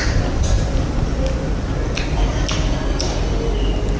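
Chewing fruit close to the microphone: short wet clicks about every half second.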